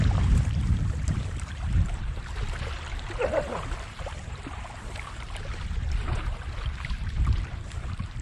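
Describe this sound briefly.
Lakeshore ambience: wind rumbling unsteadily on the microphone, with small waves washing over the gravel shore.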